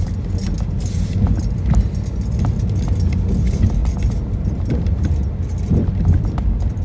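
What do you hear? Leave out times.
Road noise heard from inside a moving car: a steady low rumble of tyres and engine, with frequent light rattling and jingling clicks as it goes over the street surface.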